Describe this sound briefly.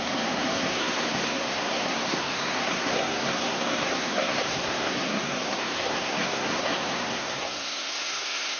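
Waterfall: a steady, loud rush of falling water.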